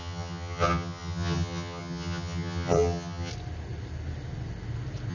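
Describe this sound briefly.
Salmon head pieces being put into a large aluminium pan of boiling sour-soup broth, a utensil knocking sharply against the pan about half a dozen times, some knocks ringing briefly, over the low steady rumble of the boiling pot.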